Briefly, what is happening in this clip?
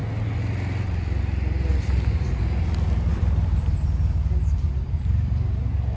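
A car passing on the nearby street.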